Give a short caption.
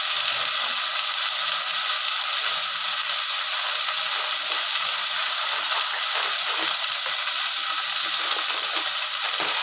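Meat sizzling in a saucepan: a steady hiss with scattered small pops and crackles.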